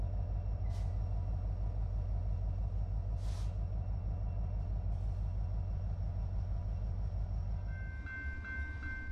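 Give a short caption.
Diesel freight locomotive engine running close by with a deep, pulsing throb as the train rolls past.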